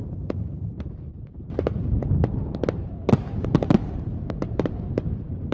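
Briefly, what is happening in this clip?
Aerial fireworks display: many sharp bangs and crackles from bursting shells.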